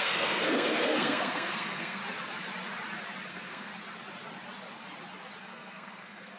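A road vehicle passing by: a rushing noise that swells to its loudest about half a second in, then fades away slowly.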